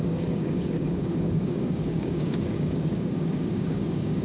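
Cabin noise of an Airbus A320-216 taxiing on a wet taxiway after landing: a steady low rumble from the engines at idle and the rolling airliner, with a few faint clicks.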